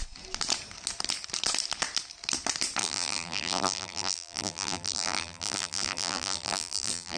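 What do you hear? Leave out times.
Crinkly plastic wrapping of a candy egg crackling as fingers squeeze and peel at it: a dense run of sharp crackles.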